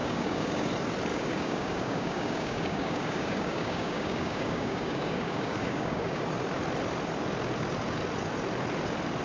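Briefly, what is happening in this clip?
Steady distant engine drone of a large container ship moving slowly out of harbour, under an even background noise.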